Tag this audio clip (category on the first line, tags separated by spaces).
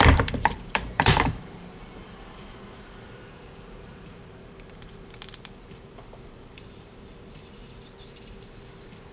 Sound effects > Objects / House appliances
electric-kettle kettle steam boiling boil kitchen water